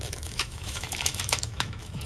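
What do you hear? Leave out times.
Hands working the red plastic cap loose from a clear plastic candy container: faint, scattered small plastic clicks and crinkles.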